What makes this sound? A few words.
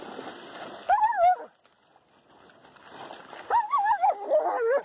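dog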